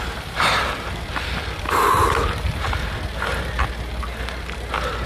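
Heavy breathing of a road cyclist climbing a hill: a few hard breaths, the loudest about two seconds in, then softer breathing, over a steady low rumble of wind and road noise from riding.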